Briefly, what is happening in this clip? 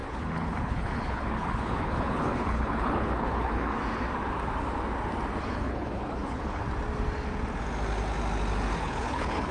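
A car's engine and tyres as a small SUV drives slowly across a concrete yard and turns, with a steady low engine rumble underneath.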